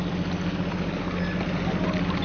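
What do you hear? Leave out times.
Boat engine running steadily: a low, even drone with a hiss of wind and water over it.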